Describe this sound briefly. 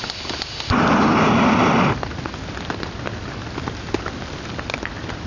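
Small canister gas camping stove: gas hissing steadily from the opened valve.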